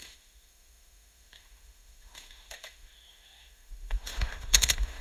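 Scattered faint pops of paintball markers firing across the field. About three and a half seconds in, a sudden loud rush of wind buffeting the microphone, with quick footsteps and rattling gear as the player sprints to another bunker.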